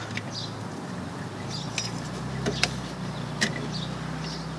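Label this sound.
brake parts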